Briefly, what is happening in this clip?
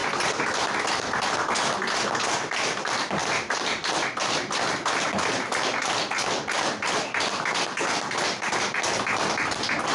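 Audience applauding.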